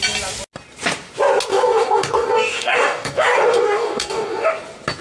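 An animal calling over and over, loud drawn-out cries each lasting up to a second, mixed with sharp knocks of a meat cleaver on a wooden chopping block.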